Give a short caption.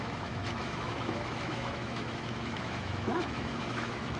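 Swimming-pool water lapping and trickling steadily, with a steady low hum underneath.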